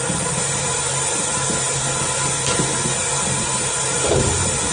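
Kitchen tap running a thin stream of water into a stainless steel sink: a steady splashing hiss. A faint click comes a little past halfway, and a short, louder sound about four seconds in.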